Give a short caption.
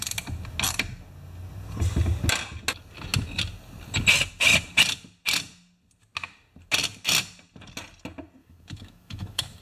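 Irregular clicks and clunks of tools and parts being handled while a chainsaw is put back together, with a cordless drill/driver running briefly now and then as it drives screws into the saw's housing.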